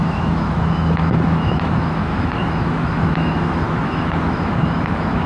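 Scattered sharp pops of distant fireworks and firecrackers, several a second apart, over a steady low hum of freeway traffic. A few short, faint high chirps sound between the pops.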